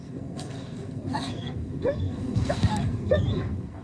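German Shepherd police dog whining: about five short rising-and-falling whimpers in the second half, over a steady low rumble.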